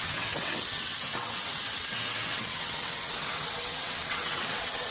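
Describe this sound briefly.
Factory production ambience: a steady hiss of machinery.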